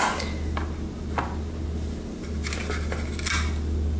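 Paint-loaded fork tapping on an upside-down paper plate, printing paint dabs: a few light, scattered taps, the first the loudest. A low steady hum runs underneath.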